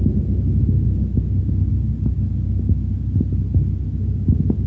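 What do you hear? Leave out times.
Steady low outdoor rumble with faint, irregular ticks scattered through it.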